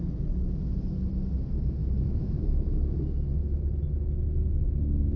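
Steady low rumble of a car driving on a rain-soaked road, heard from inside the cabin, with an even hiss of tyres and water over it. The sound cuts out for a moment just after the start.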